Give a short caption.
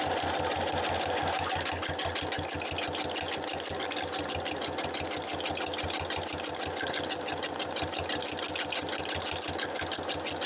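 Domestic sewing machine stitching at a fast, steady rhythm with a free-motion hopping foot, the needle going up and down continuously.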